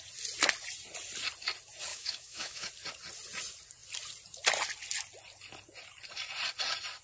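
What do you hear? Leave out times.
Wading and poking a rake through a shallow creek: irregular sloshing and splashing of water with scattered sharp clicks and knocks.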